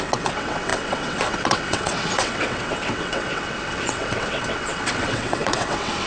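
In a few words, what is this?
ticks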